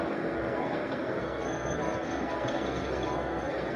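Stuffed papads frying in hot mustard oil in a nonstick pan: a steady, even sizzle.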